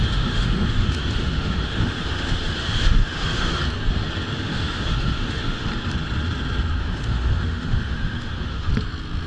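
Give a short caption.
Kawasaki KDX200's two-stroke single-cylinder engine running under a rider on trail, its pitch rising and falling as the throttle is worked, with wind rumbling on the microphone.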